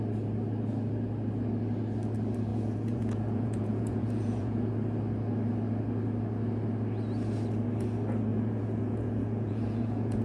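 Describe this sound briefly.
A steady low hum, with faint scattered clicks of a laptop keyboard being typed on.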